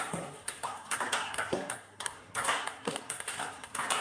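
Table tennis rally: the ball knocking off the paddles and bouncing on the table in a quick, even run of sharp clicks, about two to three a second.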